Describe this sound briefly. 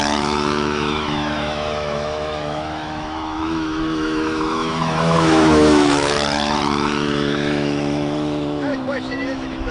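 OS-91 four-stroke model engine with a 14-inch propeller, pulling a double-size Ringmaster control-line model around steady laps.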